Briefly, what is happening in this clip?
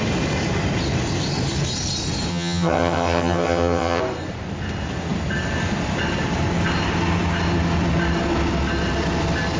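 Double-stack intermodal freight train rolling past: a steady rumble and clatter of wheels on rail.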